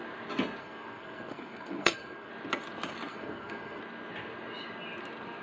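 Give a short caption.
A metal spatula knocking and clinking against the side of a stainless steel pot of boiling chicken as the meat is stirred: a handful of sharp knocks.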